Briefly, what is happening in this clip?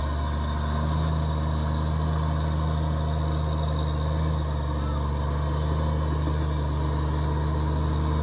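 Jeep engine running at low revs on an off-road trail.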